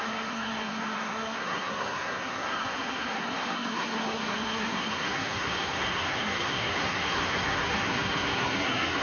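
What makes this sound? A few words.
diesel engine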